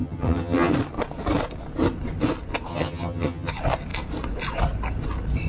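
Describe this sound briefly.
Close-miked crunching and chewing of yellow foam ice: a dense, uneven run of short crisp crunches as the frozen foam balls break up in the mouth.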